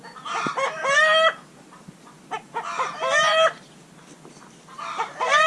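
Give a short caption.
Chicken cackling over and over.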